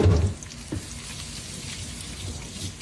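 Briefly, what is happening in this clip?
Eggplant rice and spice powder sizzling faintly in a pan on the heat.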